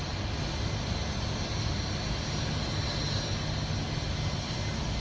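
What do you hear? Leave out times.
Boeing 737 jet engines idling as the airliner rolls up to the gate and stops, heard through the terminal glass.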